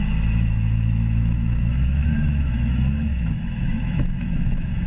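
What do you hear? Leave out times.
Suzuki GSX-R750's inline-four engine running loud and steady as the motorcycle rolls slowly away.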